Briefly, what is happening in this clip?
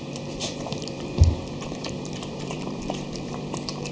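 Schipperke puppies lapping liquid from an enamel bowl: a run of small, quick wet ticks and laps.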